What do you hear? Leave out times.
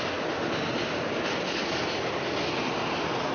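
R160A subway car running along an elevated line, heard from inside the car: a steady rumble of wheels on rail, with repeated clicks as the wheels cross the rail joints.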